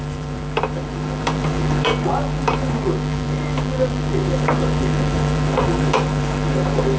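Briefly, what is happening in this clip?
Metal spatula stirring part-cooked pulao rice and peas in a steel pot.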